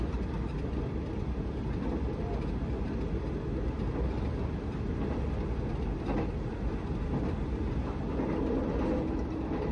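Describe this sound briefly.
Electric commuter train running at speed, heard from inside the carriage: a steady rumble of wheels on rail and car body.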